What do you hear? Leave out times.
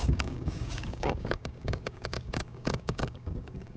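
Wooden toy trains and track pieces being handled: a run of small clicks, knocks and scrapes.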